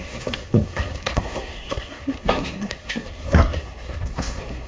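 A litter of young puppies playing: scattered paw scrabbling and small knocks on a fleece mat and tile floor, with faint puppy vocal sounds. A sharp knock about three and a half seconds in is the loudest sound.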